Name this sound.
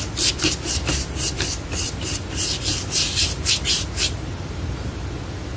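paintbrush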